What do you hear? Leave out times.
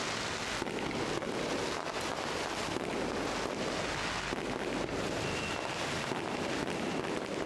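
Aerial fireworks going off in a dense, continuous barrage of bangs and crackling, with no pause.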